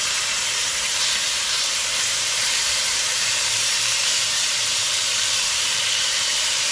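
Pork shoulder steaks searing in hot oil in a pot over high heat, a steady sizzle, just turned to brown the second side.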